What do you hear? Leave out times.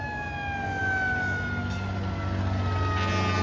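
Sirens of several antique fire trucks going past one after another, overlapping, each slowly winding up and falling away in pitch, over the rumble of truck engines.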